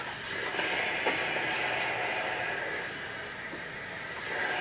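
Steam iron pressing cotton fabric on an ironing board: a soft hiss for a couple of seconds from about half a second in, and again near the end, with a light knock early on.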